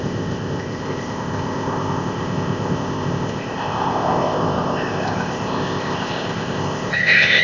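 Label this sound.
macaque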